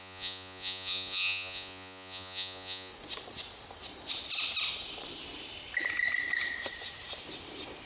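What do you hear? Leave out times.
Black woodpecker nestlings begging from the nest hole.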